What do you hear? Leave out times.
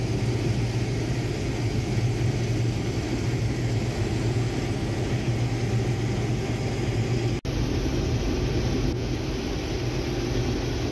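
Case IH Axial-Flow combine running steadily, a continuous engine and machinery hum, first heard from the cab while its unloading auger empties corn into a truck.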